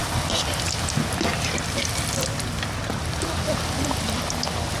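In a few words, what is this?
deep frying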